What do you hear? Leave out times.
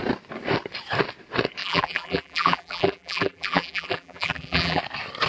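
Crunching as a large purple frosted slab is bitten into and chewed.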